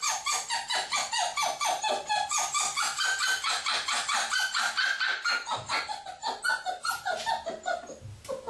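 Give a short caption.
A Parson Russell terrier puppy whining in long runs of rapid, quavering whimpers.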